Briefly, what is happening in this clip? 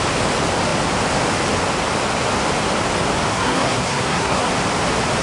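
Whitewater rapids of a mountain river rushing over boulders: a loud, steady rush of water with no letup.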